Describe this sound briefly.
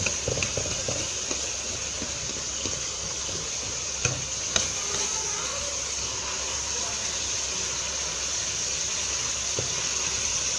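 Raw chicken pieces sizzling as they fry in hot ghee in a kadhai, with a wooden spatula stirring and scraping through them, at the stage where the chicken begins to give off its water.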